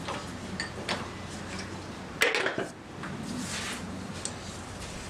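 A single sharp wooden knock about halfway through, with a couple of quick lighter clicks right after it and faint scattered taps around it: handling noise, not a running lathe.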